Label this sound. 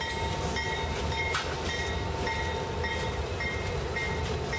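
freight train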